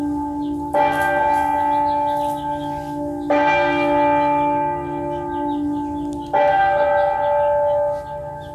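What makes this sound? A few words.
bell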